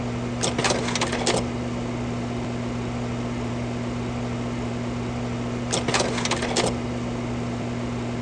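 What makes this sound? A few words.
clatter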